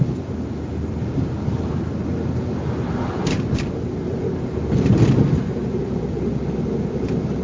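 Road and engine noise inside a moving car's cabin: a steady low rumble, with two short clicks about three and a half seconds in and a brief swell in the rumble soon after.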